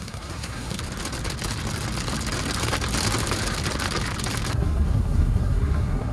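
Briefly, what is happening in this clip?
Thunderstorm.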